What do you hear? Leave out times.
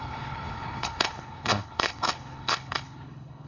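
20SD electrofishing machine's output sparking in a spark test at power level 1.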